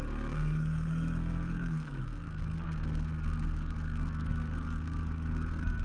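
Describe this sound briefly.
Honda NT700 Deauville's V-twin engine running steadily under way.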